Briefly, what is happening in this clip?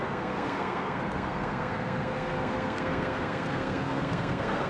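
Steady engine and tyre noise inside a BMW M3's cabin while cruising at highway speed, with the engine note drifting only slightly.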